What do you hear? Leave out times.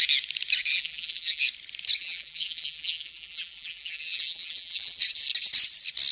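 Edible-nest swiftlets calling: a dense, unbroken chorus of rapid, high chirps and twitters. It is a swiftlet-calling lure track, of the kind played to draw swiftlets into nesting houses.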